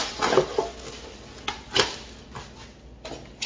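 Boxes and packaging handled on a countertop: a handful of light knocks and clicks with some rustling as a box lid is lifted off and the wrapped contents are reached for.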